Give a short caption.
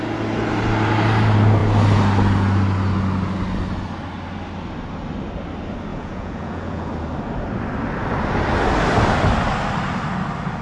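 Two road vehicles passing close by, one after the other. Each swells and fades with tyre and engine noise.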